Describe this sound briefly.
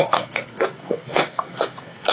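Close-miked mouth sounds of a man eating rice and fish curry by hand: wet chewing and rapid lip-smacking clicks.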